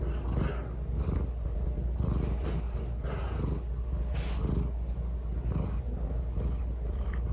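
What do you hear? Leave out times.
Domestic cat purring steadily close to the microphone.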